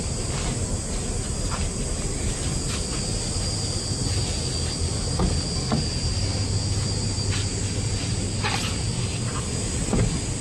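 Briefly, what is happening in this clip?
Crickets chirring steadily, with a few short clicks.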